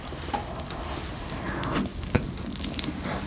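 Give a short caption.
Close-miked eating sounds of soft cream cupcake taken from a wooden spoon: wet mouth smacks and small clicks.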